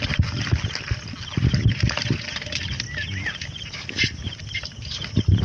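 A wet fishing trap net being shaken out into a wire-mesh basket, its catch of small live fish dropping in and flapping: irregular thumps and wet slaps with rustling.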